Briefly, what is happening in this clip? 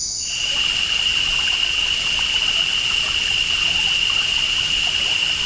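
Steady high-pitched chorus of night insects in tropical rainforest, such as crickets.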